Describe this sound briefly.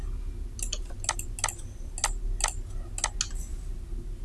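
Computer mouse clicks and keyboard keystrokes at irregular intervals, now and then in quick little runs, over a low steady hum.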